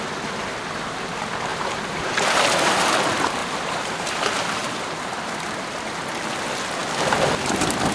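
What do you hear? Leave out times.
Water splashing and running in a steady hiss.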